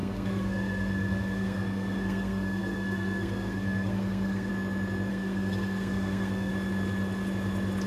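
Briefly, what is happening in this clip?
A steady mechanical hum with a rushing noise, like a small electric motor running.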